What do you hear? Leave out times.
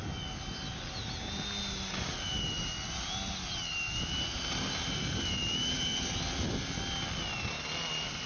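Electric motor and propeller of a small foam 3D aerobatic RC plane whining, the pitch rising and falling with the throttle as it hangs nose-up in a hover. Low wind rumble on the microphone runs underneath.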